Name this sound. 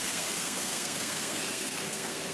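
waterfall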